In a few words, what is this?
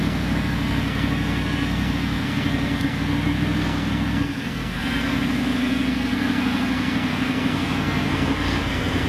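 car exhaust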